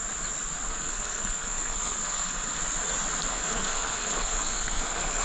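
A steady, high-pitched insect drone, like a cricket's, over the even hiss of flowing river water, with a few faint ticks.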